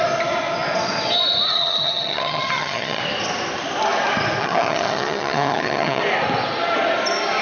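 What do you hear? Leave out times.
Basketball bouncing on a hardwood gym floor amid indistinct shouts and chatter from players and spectators, all echoing in a large gym hall.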